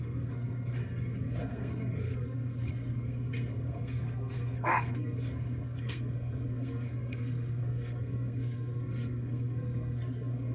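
Steady low background hum with faint scattered ticks, and one short, sharp sound about four and a half seconds in.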